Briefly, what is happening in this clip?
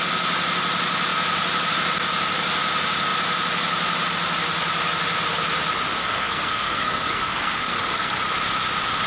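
Large belt-driven sawmill band saw running steadily with a constant high whine while its blade saws a log into boards. A lower hum comes and goes several times.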